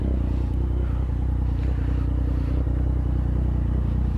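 Motorcycle engine idling steadily at a constant engine speed, with no revving.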